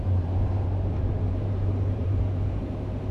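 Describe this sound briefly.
Steady low electric hum of a pond aerator's motor.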